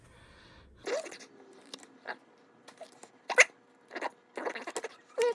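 Pokémon trading cards sliding against one another as they are flipped through by hand: a string of short swipes, some with a brief squeak. It starts about a second in, and the loudest swipe comes about three and a half seconds in.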